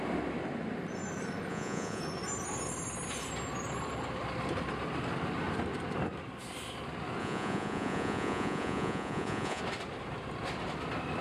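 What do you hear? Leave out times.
Automated side-loader garbage truck creeping along a row of carts.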